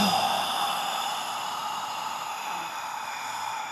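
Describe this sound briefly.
Breathy, unvoiced whispering.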